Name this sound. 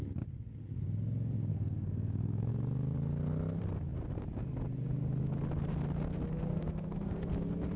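motorcycle engine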